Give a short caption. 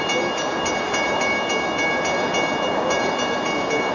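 Distant approaching commuter train: a steady, faint rumble with several thin, steady high tones held over it.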